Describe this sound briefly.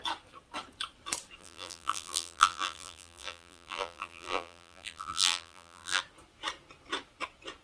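A person chewing a mouthful of spicy raw seafood salad with fresh herbs, heard close and quiet: irregular wet smacks and soft crunches.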